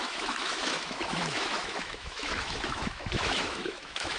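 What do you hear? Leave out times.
River water rushing and splashing.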